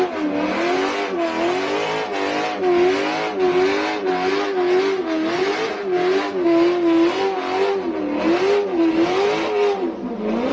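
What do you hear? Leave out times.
Muscle car doing a burnout: engine revving high while the spinning rear tyres squeal.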